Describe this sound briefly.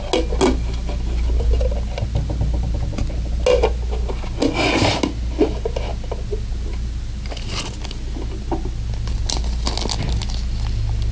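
Hand work on small parts: scattered clicks and knocks of parts and tools set against a plastic light housing, and the crinkle of a small plastic bag of screws being opened, over a steady low hum.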